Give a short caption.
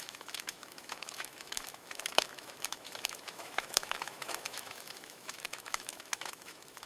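Wood fire crackling in a wood stove: irregular pops and snaps.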